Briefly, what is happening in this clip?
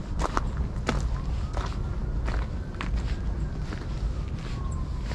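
Footsteps on a gravel path at a steady walking pace, each step a short crunch, over a steady low rumble.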